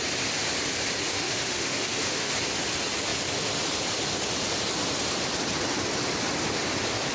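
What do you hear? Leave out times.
Water of a rocky stream rushing and splashing over rocks and small cascades.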